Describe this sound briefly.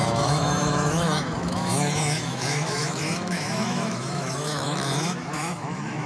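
Several petrol RC Baja buggies racing, their small two-stroke engines buzzing and revving up and down continually.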